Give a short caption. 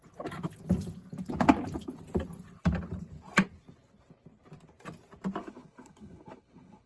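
Plastic shop vac lid and filter cage being rinsed and handled in a utility sink: water splashing.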